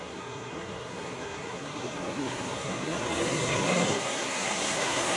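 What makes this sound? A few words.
diesel locomotive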